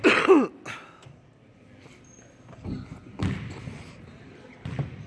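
A basketball bouncing a few times on a hardwood gym floor, the free-throw shooter dribbling at the line, in an echoing gym. A brief loud shout with falling pitch comes just after the start.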